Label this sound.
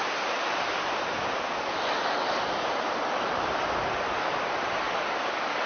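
surf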